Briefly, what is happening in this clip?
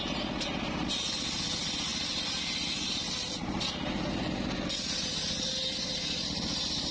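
Homemade engine-driven circular saw bench running steadily.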